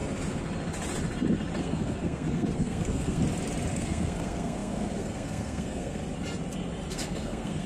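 Steady roadside traffic noise, with a few faint light clicks.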